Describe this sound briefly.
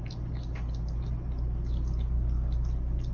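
A domestic cat chewing and lapping wet minced-beef food from a ceramic bowl: a run of small, irregular wet clicks and smacks.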